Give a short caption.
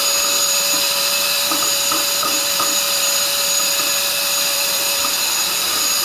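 Kärcher WD1 wet and dry vacuum cleaner switched on.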